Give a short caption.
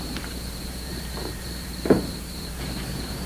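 Crickets chirping in a steady, fast-pulsing high trill over a low hum.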